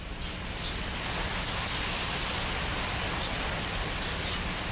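Outdoor pasture ambience fading in from silence: a steady hiss with faint high chirps repeating every half second or so.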